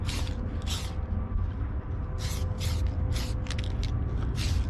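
Aerosol spray paint hissing out of the can in short bursts, about two a second with a pause near the start, over a steady low hum. A single thump about one and a half seconds in.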